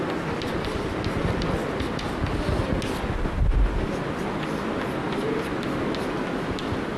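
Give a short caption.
Chalk writing on a chalkboard: a string of small sharp ticks and taps as the strokes are made.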